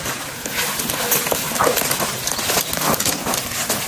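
Footsteps through tall grass and brush, with stems and leaves swishing and crackling against legs and gear, in an uneven walking rhythm.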